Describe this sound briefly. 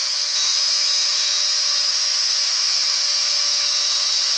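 CNC router spindle running at high speed while its bit engraves a plastic sign plate, a loud, steady high-pitched whine.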